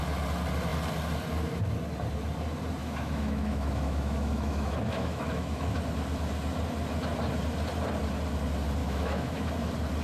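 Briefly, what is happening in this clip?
Diesel engine of a Caterpillar E200B hydraulic excavator running steadily under digging load.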